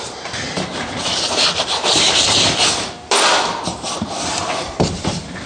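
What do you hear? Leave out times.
Stiff brown pressed paper rustling and rubbing as it is handled and pressed against a bare sheet-metal car body.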